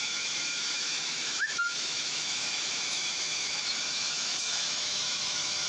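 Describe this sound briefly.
Eye drop filling, plugging and capping machine running: a steady mechanical hiss and hum.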